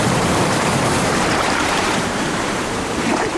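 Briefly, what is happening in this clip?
Sea surf and choppy water washing around a large flock of common eiders, with splashing from the birds.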